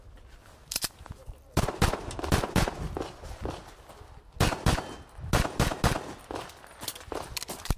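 A shot timer's start beep ending at the very start, then a pistol fired in quick strings of sharp shots, with a pause of about a second and a half in the middle as the shooter moves between positions.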